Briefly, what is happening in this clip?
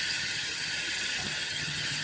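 Steam locomotive standing and venting steam: a steady, loud hiss.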